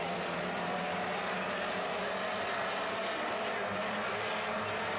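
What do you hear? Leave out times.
Several Wissota Mod 4 dirt-track race cars with four-cylinder engines running hard around the oval, their engine notes overlapping and rising and falling in pitch as the pack goes around.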